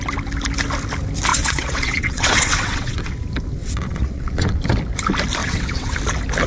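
Irregular splashes of water as a hooked striped bass thrashes at the surface beside a kayak, over a steady low rumble.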